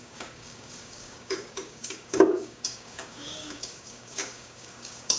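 Small irregular clicks and taps of an eggshell being cracked and picked apart over a small bowl, the loudest knock about two seconds in and another sharp click near the end.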